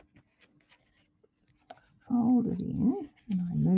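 Soft clicks and rustles of cardstock being pressed down and folded by hand, then, about two seconds in, a loud vocal sound with a rising and falling pitch, followed by a second one shortly before the end.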